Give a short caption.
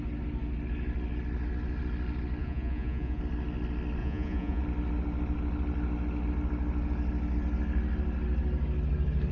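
Tugboat's diesel engine running steadily: a deep, even drone with a fast, regular pulse.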